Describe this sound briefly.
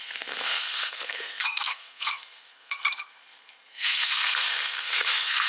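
Hands setting up a screw-on camping stove on a gas canister: scattered metal clicks and clinks, one ringing briefly, between bursts of rustling.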